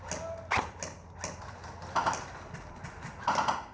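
Airsoft guns firing scattered sharp single shots, with a louder quick cluster of shots near the end.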